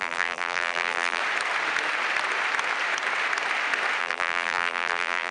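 Large stadium crowd applauding a point in a tennis match: many hands clapping, swelling at the start, holding steady, then starting to die away near the end.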